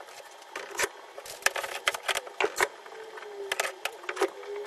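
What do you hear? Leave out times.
Scattered metallic clicks, knocks and rustling from handling steel parallel clamps and paper on a wooden workbench.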